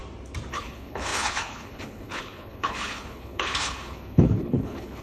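Steel plastering trowel scraping board-finish plaster off a hawk and spreading it into a plasterboard joint: a series of short rasping scrapes, with one sharp knock about four and a half seconds in.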